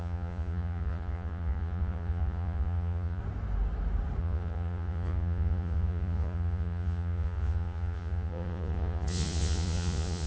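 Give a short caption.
A low rumble with scattered light clicks.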